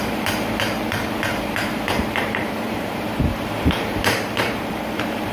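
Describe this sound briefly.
Hammer striking wooden frame pieces to knock the joints together.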